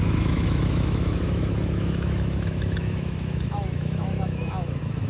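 Quad bike (ATV) engine running close by, growing a little quieter over the seconds, then breaking off suddenly at the end.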